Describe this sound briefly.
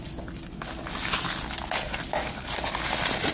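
Thin plastic wrapping crinkling as a small router is pulled out of it by hand.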